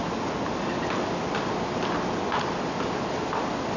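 Footsteps going down concrete steps: faint, sharp clicks at an even walking pace of about two a second over a steady hiss, one step louder than the rest about halfway through.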